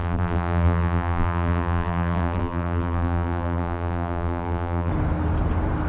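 Steady rush of wind and road noise on the microphone of a camera riding on a moving bicycle, with a faint steady hum. It starts abruptly.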